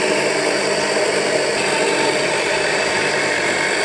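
Mahlkönig commercial burr coffee grinder running steadily, its motor and burrs grinding roasted coffee beans.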